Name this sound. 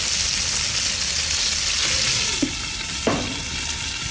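simmering sauce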